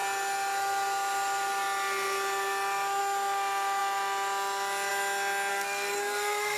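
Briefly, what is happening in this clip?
Router in a router table running at full speed, a steady high motor whine, while a bearing-guided bit cuts the curved edge of a walnut frame piece.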